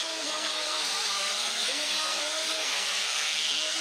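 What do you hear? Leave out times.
Several motocross bike engines running at once, their pitches rising and falling together as the riders rev through the course.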